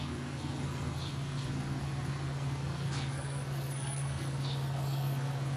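Small birds chirping in short, high notes every second or so, with one falling whistle about halfway through, over a steady low hum that swells slightly after the middle.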